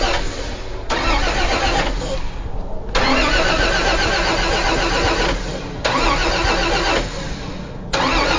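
Starter motor cranking the 1949 White WB-20 tow truck's engine in several runs of one to two seconds with short pauses between them, without the engine catching. The owners put the no-start down to an ignition voltage problem.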